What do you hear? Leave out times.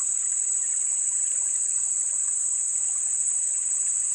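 Steady high-pitched insect chorus, with two unbroken shrill tones, one very high, holding unchanged throughout.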